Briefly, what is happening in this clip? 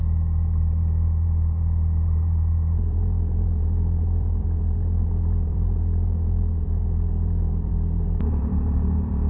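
A 52cc two-stroke trimmer-engine outboard pushes a kayak along at speed with a loud, steady run and a strong high-pitched edge.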